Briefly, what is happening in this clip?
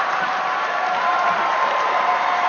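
A large audience applauding and laughing.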